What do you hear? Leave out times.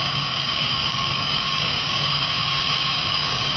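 Steady rush of wind and wheel roar on asphalt aboard an engineless gravity soapbox racer coasting downhill at speed.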